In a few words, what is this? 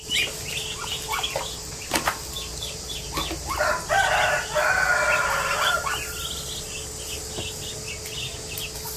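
rooster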